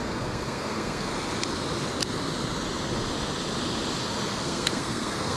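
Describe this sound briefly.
Steady rush of water from a small weir spilling into a stream pool, with wind buffeting the microphone. A few faint sharp clicks.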